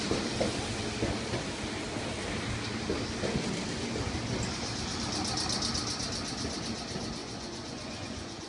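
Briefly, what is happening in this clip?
Meitetsu 2200-series electric train pulling into a station.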